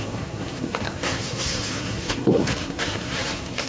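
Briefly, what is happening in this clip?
Scattered light taps and clinks of kitchen utensils and dishes being handled, over a steady low room hum.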